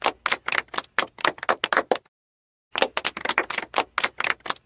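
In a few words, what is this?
clicks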